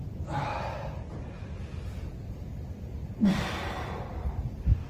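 A person exhaling hard twice, about three seconds apart, breathing with the exertion of a kettlebell exercise set. A soft low thump comes near the end.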